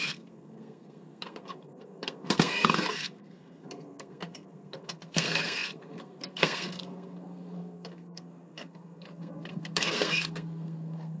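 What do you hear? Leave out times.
Irregular metal clanks, rattles and scrapes of a desktop computer being pulled apart by hand for scrap, a dozen or so sharp clatters with quieter handling in between.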